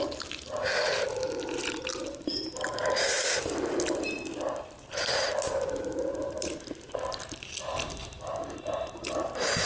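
A lemon half squeezed hard by hand over rice, its juice dripping onto the plate with wet squishing of the pulp and peel. The squeezes come in irregular bursts.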